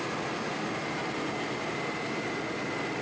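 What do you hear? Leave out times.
Engine and road noise inside the cab of a heavy vehicle driving on an unpaved road, loud and steady.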